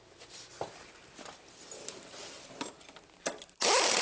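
A few light metal clicks as an adjustable wrench is set on a nut, then near the end an impact wrench starts suddenly and runs loud with a fast hammering, tightening a through-bolt in a laminated timber beam.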